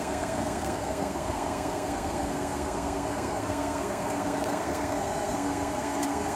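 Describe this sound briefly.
Boeing 747-400's jet engines and flight-deck air noise, heard from inside the cockpit as the jet taxis onto the runway: a steady rumble and hiss with a low engine tone.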